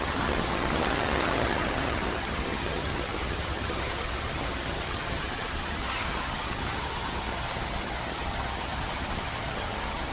Mountain river, Piatra Craiului Park, Romania
Just walking past the mountain river.